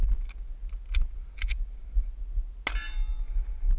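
Footsteps thudding on a dirt trail at a quick walk or jog, with light clinks of carried gear, and one sharp crack about three seconds in that is followed by a short metallic ring.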